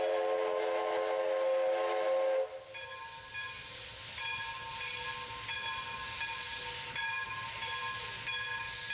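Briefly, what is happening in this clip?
Essex Terminal Railway No. 9, an 0-6-0 steam locomotive, blows its steam whistle.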